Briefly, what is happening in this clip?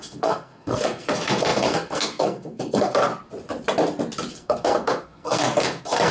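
Sport stacking cups clattering as they are rapidly stacked up and down through a cycle.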